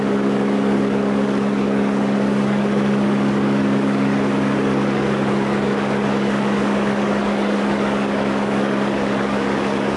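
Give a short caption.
Cabin drone of a Lockheed L-188 Electra's four Allison 501 turboprops in flight: a steady low propeller hum under a hiss of airflow. Some of its higher tones slowly come and go.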